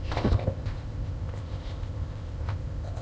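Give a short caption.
Gloved hands handling a dismantled electrolytic capacitor's aluminium can and wound foil roll.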